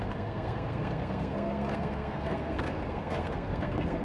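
Child's pedal go-kart rolling along a concrete sidewalk: a steady rumble from its hard plastic wheels on the pavement, with a few faint clicks.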